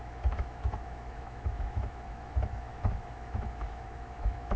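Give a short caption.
Computer keyboard being typed on slowly, irregular single keystrokes as clicks with dull thumps, over a steady electrical hum.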